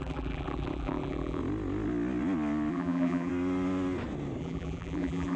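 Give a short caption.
2017 Husqvarna FC250's four-stroke single-cylinder engine under hard riding.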